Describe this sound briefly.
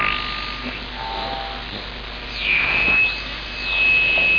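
Audion (regenerative) medium-wave radio receiver tuned between stations: a hissing background with whistles that glide down and up in pitch and settle into steady tones, and short swells of noisy broadcast sound.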